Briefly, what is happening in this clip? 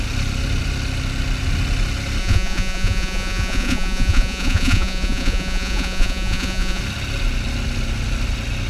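BMW adventure motorcycle engine running steadily at low speed under a fluttering low rumble.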